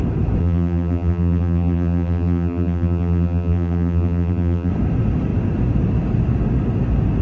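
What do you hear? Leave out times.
Steady, loud cabin rumble of a Boeing 717 climbing after takeoff, its twin rear-mounted Rolls-Royce BR715 turbofans at high thrust, heard from inside the passenger cabin, with a faint steady whine above the rumble.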